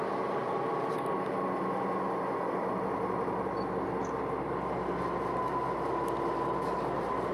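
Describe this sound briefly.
DB class 364 (V 60) diesel shunting locomotive running steadily, its engine sound carrying a steady whine that drifts slightly in pitch.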